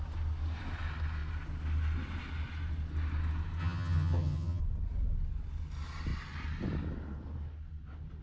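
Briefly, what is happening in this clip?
Steady low rumble of wind buffeting the microphone on a moving six-seat chairlift.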